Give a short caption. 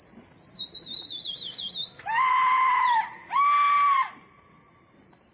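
Pigeon fanciers calling to their flocks.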